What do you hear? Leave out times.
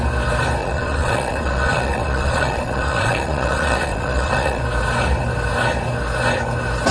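Consul CWE13AB top-load washing machine running with a steady hum while its drum is still.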